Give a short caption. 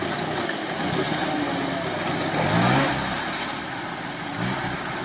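Land Rover Series 4x4's engine running as it crawls off-road through mud, revving up and down.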